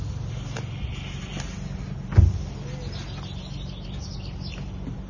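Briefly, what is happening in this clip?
Latches clicking and the hinged plastic lid of a caravan's front drawbar storage box being opened and shut: a series of sharp clicks and knocks.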